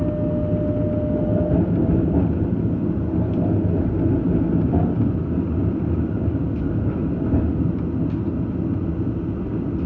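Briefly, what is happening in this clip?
Electric metre-gauge railcar of the AOMC running on street track, heard from inside the driver's cab as a steady rumble of wheels and traction motors.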